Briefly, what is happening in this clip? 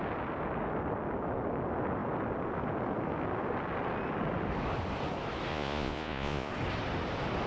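Wind blasting over a wrist-mounted action camera's microphone in a tandem skydive freefall, a loud steady rush.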